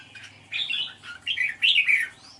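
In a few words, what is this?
bulbul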